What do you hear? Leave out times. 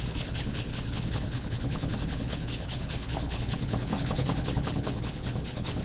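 Hand-sanding a wooden rifle stock with 220-grit sandpaper: quick back-and-forth rasping strokes, leveling dried wood putty over a glued break.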